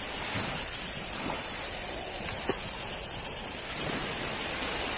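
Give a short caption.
Insects chirring in a continuous high-pitched drone.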